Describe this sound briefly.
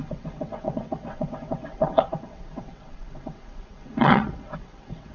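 Small screwdriver clicking and scraping against the plastic housing of a BlackBerry Bold 9790 as the phone is worked apart, in a string of small sharp clicks.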